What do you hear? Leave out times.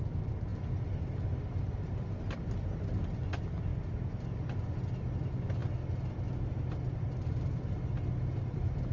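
Tractor-trailer's diesel engine running steadily, heard from inside the cab while driving on a gravel road, with scattered clicks and rattles.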